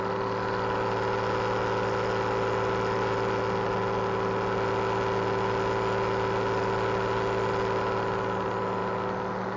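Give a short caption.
BM Volvo S950 combine harvester's 120 hp Volvo Penta diesel engine running at a steady speed with a rasping exhaust.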